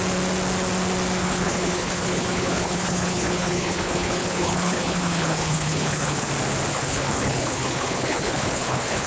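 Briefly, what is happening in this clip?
Radio-controlled model airplane's motor and propeller heard from an onboard camera, running at high power under heavy wind rush.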